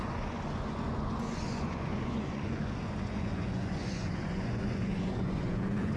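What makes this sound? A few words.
fly line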